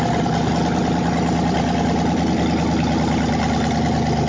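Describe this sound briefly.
Ford 302 V8 on an engine stand idling steadily with no exhaust system fitted, so it runs straight out of the exhaust manifolds. One bank is still running rich.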